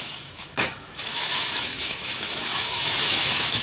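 Plastic bag and bubble wrap rustling and crinkling as a car polisher is pulled out of its packaging, with one sharp click a little under a second in.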